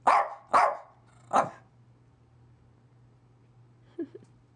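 Jack Russell terrier giving three sharp, quick barks in the first two seconds. These are demand barks, the dog urging her owner to get out of bed.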